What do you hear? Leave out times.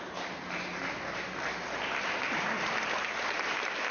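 Audience applauding.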